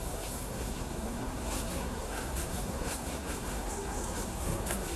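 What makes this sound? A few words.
dry leaves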